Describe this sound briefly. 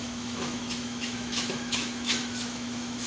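Sneakers being handled, giving short clicks and rustles over a steady hum and hiss.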